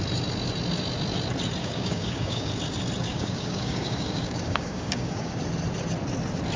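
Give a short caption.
Hobby servo motors of a small robot arm whirring as the arm swings through its full reach.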